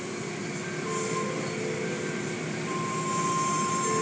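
Automatic tunnel car wash heard from inside the car: a steady rush and rumble of water spray and cloth wash strips working over the car. A thin steady machine whine joins in about three seconds in.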